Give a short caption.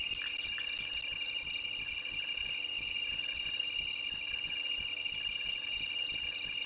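Steady chorus of night insects, crickets, trilling at several high pitches at once and never letting up. The volcanic burst adds no audible rumble or blast.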